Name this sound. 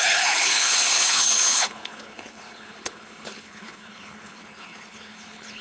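power drill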